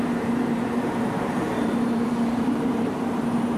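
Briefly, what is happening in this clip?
700 Series 'Rail Star' shinkansen humming steadily while it stands at the platform.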